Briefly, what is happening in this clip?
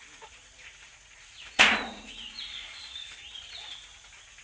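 Chickens in a coop.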